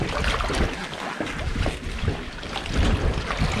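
Water splashing and sloshing as a snorkeler in a drysuit climbs down metal steps into the water, with a louder splash about three seconds in as he drops in. Wind noise sits on the microphone.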